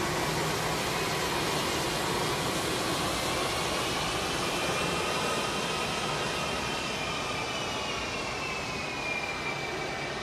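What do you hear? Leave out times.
Boeing C-17 Globemaster III's four turbofan engines running with a steady whine as the aircraft taxis.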